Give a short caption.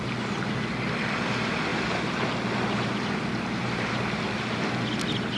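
Seashore ambience.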